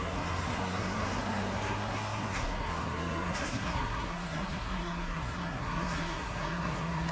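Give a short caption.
Race car engine running hard at race pace, climbing in pitch again and again as it pulls up through the gears.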